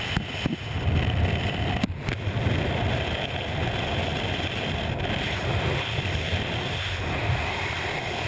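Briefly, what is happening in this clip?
Wind rushing over a helmet camera's microphone together with the drone of a small jump plane's engine.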